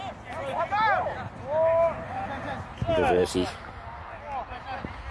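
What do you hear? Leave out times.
Several short shouted calls from voices out on the field.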